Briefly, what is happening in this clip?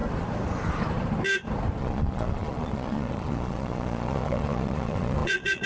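Busy street traffic: vehicle engines running steadily, with horns honking now and then.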